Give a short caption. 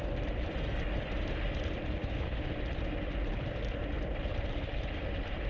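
Steady rush of wind on the microphone and bicycle tyres rolling over packed snow and ice on a fast downhill ride.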